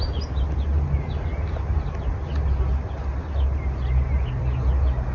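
Outdoor ambience: wind rumbling on a phone's microphone, swelling and easing, with small birds chirping repeatedly.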